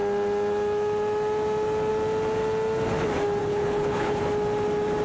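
BMW S1000RR inline-four sportbike engine at high revs under hard acceleration, its note rising steadily. It dips a step right at the start and again about three seconds in as it shifts up a gear, over steady wind rush.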